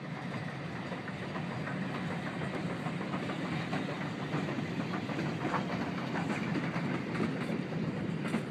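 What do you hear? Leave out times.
Steam train passing: SR U class 2-6-0 locomotive No. 1638 and its coaches, the wheels clicking over rail joints.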